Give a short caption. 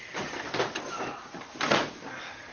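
Large paper shopping bags rustling and bumping as they are carried past.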